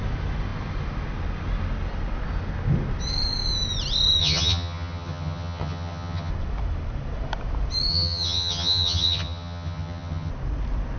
takasaki, small street, birds on wire
two birds chirping on a power wire, bicycle riders passing by - a car
international city scapes - social ambiences and topographic field recordings
3 August 2010, 13:22